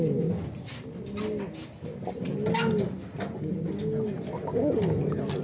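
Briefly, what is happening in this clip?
Several pigeons cooing at once, overlapping rising-and-falling coos that keep going, the typical courting coo of male pigeons in a loft.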